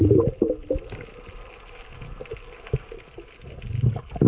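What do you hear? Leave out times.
Water gurgling and sloshing around a spearfisher's underwater camera while a speared fish is hauled in on the shooting line.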